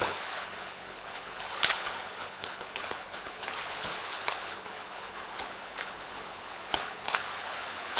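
Tarot cards being drawn by hand from a deck and laid down on a cloth-covered table: soft rustles and a few sharp card clicks, the clearest about two seconds in and twice near the end, over a faint steady hiss.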